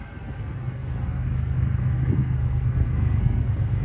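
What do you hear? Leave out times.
Diesel locomotives of an approaching freight train, a steady low engine drone that grows steadily louder as the train nears.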